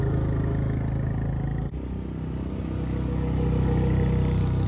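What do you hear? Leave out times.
Honda Recon 250 ATV's single-cylinder engine running as it rides past on pavement.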